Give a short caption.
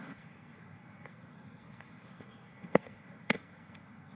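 Fastpitch softball pitches to a catcher.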